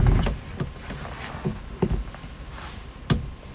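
Handling noise as a person moves close to the microphone and picks up a smartphone: a low rumble at the start, then scattered light taps and clicks, with one sharper click near the end.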